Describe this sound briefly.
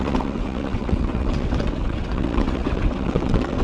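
Electric mountain bike riding down a rough dirt trail: tyres rolling and crunching over stones and the bike rattling, with frequent sharp knocks, under heavy wind rumble on the microphone.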